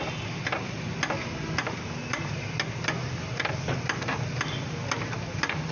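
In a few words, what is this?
metal spatula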